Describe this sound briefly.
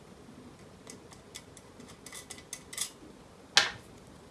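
Light, irregular metallic clicks and taps of the thin aluminium parts of an airplane weather vane being handled and fitted together by hand.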